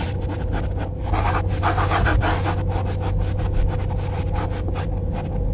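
Pencil sketching on sketchbook paper: quick, repeated scratchy strokes. A steady hum sits underneath.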